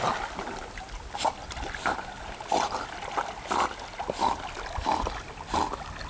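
Dog swimming in lake water: soft, faint splashes of its paddling strokes, about one or two a second.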